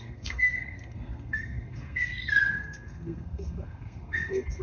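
A series of short, high-pitched chirping notes, about six of them, each starting sharply and lasting a fraction of a second.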